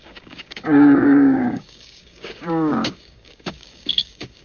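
Camel bellowing twice: a long, level groaning call about a second in, then a shorter call that bends and falls in pitch, followed by faint scattered knocks.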